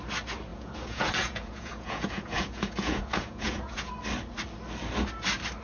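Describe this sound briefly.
A plain-edged kitchen knife sawing back and forth through a frozen French bread loaf, with crunchy scraping of the crust and clicks of the bread and blade against the metal pan beneath.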